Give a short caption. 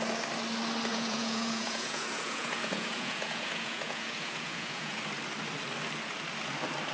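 HAG HO-scale model trains running on layout track.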